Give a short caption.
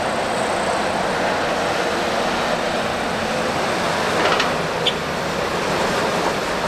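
Heavy excavator diesel engines running steadily under load while digging and loading soil.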